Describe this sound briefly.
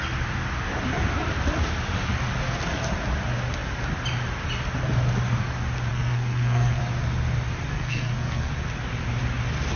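A steady high-pitched insect chorus over a low hum, with the rustle and knocks of grass brushing against the phone as it moves.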